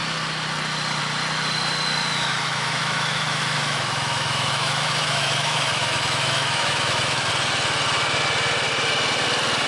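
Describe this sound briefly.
ATV engine running under load as it pulls a single-bottom plough through the soil, with a steady high whine.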